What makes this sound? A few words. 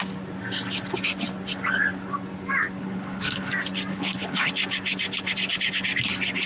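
paintbrush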